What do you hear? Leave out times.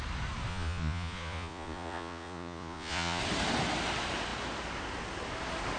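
Small waves washing onto a sandy beach, with wind buffeting the microphone.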